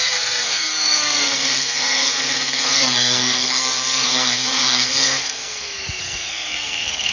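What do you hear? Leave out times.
Electric power grinder cutting through the head of a rusted, seized bolt, its motor whine dipping and wavering in pitch as it bites into the metal.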